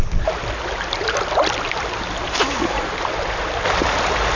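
Creek water running steadily over shallow riffles. A low thump of camera handling comes at the very start, and a few faint ticks stand out over the water.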